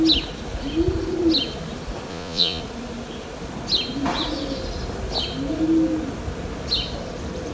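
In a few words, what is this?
dove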